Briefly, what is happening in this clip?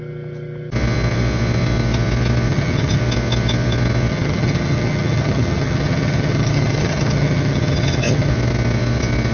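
Surface grinder running, its wheel grinding the rounded rear of a steel Mauser receiver: a steady motor hum under a hiss with a fine crackle of wheel contact.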